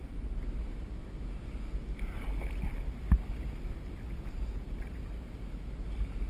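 Canoe paddles dipping and pulling through calm water, with soft water sounds from the strokes. A single sharp knock sounds about three seconds in.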